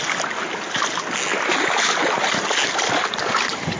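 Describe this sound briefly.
River water rushing and sloshing, broken by many short, irregular splashes.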